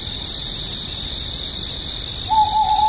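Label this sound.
crickets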